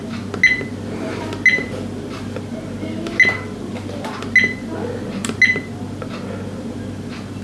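Car dash cam's button beeps: six short, high beeps, one for each press of its buttons while stepping through the settings menu and back to the recording screen, spaced irregularly about a second apart, then none for the last two seconds.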